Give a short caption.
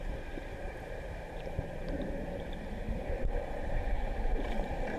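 Underwater noise picked up by a camera in its waterproof housing.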